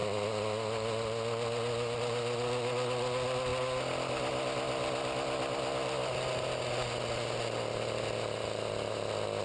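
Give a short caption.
Small 28–31 cc two-stroke weed-eater engine on a homemade motorbike, running hard under way. Its note shifts up and down several times as the throttle changes.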